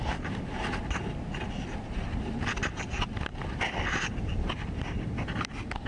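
Bicycle rolling over paved ground with the camera near the handlebar: a steady rumble and wind noise on the microphone, broken by frequent sharp rattles and knocks as the bike goes over bumps.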